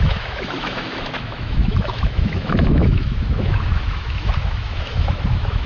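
Wind buffeting the microphone, a rough rumbling noise that swells into a strong gust about three seconds in.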